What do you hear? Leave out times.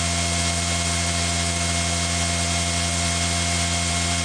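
A steady low hum with a few fainter higher tones over it and a faint hiss underneath.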